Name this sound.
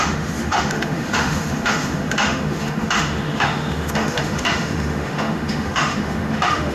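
wire connectors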